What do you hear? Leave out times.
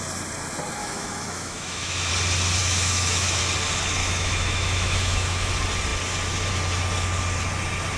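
C57 steam locomotive standing at a station platform: a steady hiss of steam over a low hum, with no exhaust beats.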